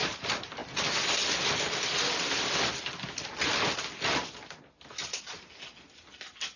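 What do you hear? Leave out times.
Clear plastic wrapping crinkling and a silk saree rustling as it is unwrapped and handled. The rustling comes in bursts.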